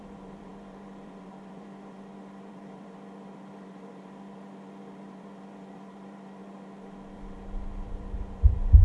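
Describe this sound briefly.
Steady electrical hum and fan noise from a hobby charger running as the load on a battery discharge test.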